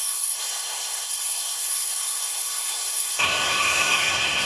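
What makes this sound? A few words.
table saw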